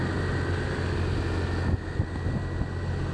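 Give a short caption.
Motor scooter being ridden on wet streets: a steady low engine rumble under heavy wind and road noise on the mirror-mounted action camera.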